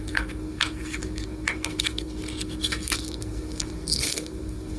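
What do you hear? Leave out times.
Small plastic slime and glitter containers being handled: scattered clicks and taps of plastic lids and pots.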